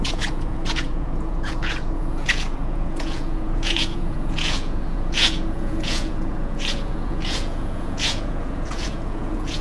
recorded on night ferry travemuende - trelleborg, july 19 to 20, 2008.